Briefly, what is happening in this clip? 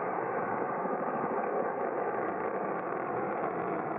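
Jet noise from a Eurofighter Typhoon's twin turbofan engines as it flies past.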